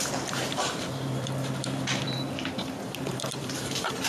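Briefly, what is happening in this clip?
Footsteps crunching and scuffing over debris on a littered concrete floor, as irregular crunches and clicks.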